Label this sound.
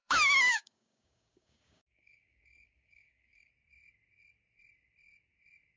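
scream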